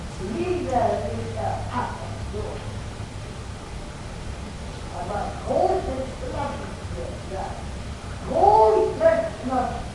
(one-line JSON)
{"title": "Höchstadt, Deutschland - talk during the small hours", "date": "2013-07-19 03:15:00", "description": "the softness of the recording may not represent the original dynamics of the woman speaking very loudly with nonexistent people during the night, as I could hear her, as I was teaching at the geriatric home in Höchstadt then. She had incredible things to tell, & everybody was made to listen.", "latitude": "49.70", "longitude": "10.80", "altitude": "270", "timezone": "Europe/Berlin"}